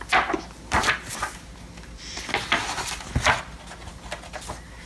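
Pages of a large picture book being handled and turned: a series of short paper rustles and flicks.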